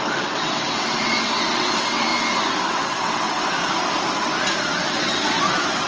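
Steady, unbroken noise of a roadside cooking stall: passing traffic blended with the gas burner and a pan bubbling on it.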